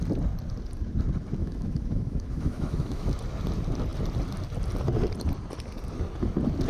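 Wind buffeting an action-camera microphone during a fast sled descent, with the steady hiss and scrape of the sled's runners over packed snow and scattered small knocks from bumps.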